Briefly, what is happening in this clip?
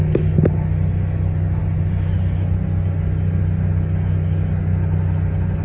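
1999 GMC Sierra pickup's engine idling steadily, a low even hum, with scattered short clicks and taps.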